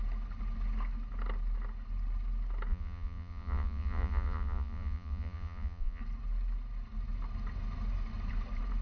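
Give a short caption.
Light aircraft taxiing on a grass airstrip.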